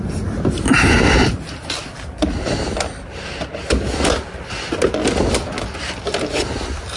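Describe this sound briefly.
Handling noises as a leather touring seat is set onto a Honda Goldwing GL1500 and pushed into place: a short rustle, scattered knocks and clicks.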